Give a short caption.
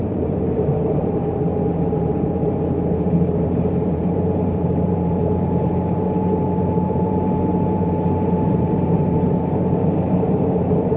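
Toyota MR2 (SW20) mid-mounted four-cylinder engine running steadily while driving, heard from inside the car with tyre and road noise.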